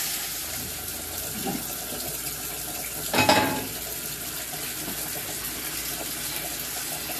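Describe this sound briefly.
Washing up at a kitchen sink: dishes clink and clatter.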